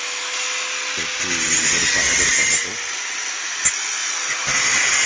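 A power tool running steadily in a workshop: a loud hiss with a steady whine under it, and men's voices talking low beneath it.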